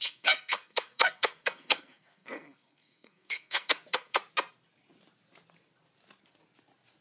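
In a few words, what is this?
puppy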